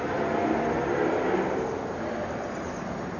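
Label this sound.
vehicle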